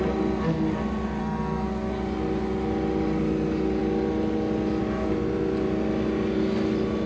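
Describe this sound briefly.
Yanmar hydraulic excavator's diesel engine running steadily under digging load.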